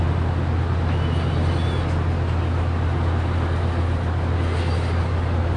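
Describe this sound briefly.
A steady low rumbling hum.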